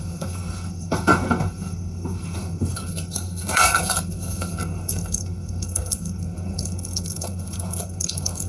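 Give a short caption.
Silicone spatula mashing and scraping silken tofu against a fine metal mesh strainer: soft squishing with many small ticks as the spatula drags on the mesh.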